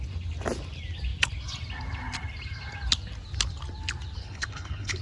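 Outdoor ambience: faint bird chirps and scattered sharp clicks over a low rumble.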